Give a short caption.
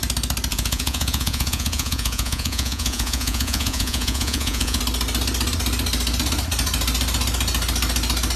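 Freshly rebuilt Norton Commando parallel-twin engine running steadily on its first start-up.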